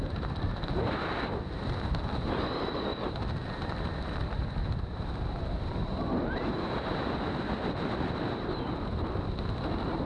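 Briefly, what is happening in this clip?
Wind rushing over the microphone of a camera worn by a parachutist descending under an open canopy: a steady loud blast that swells and gusts, with a thin constant high tone above it.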